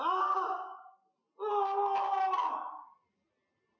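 A man wailing in distress: two long, loud cries, the second longer than the first, each held at one pitch.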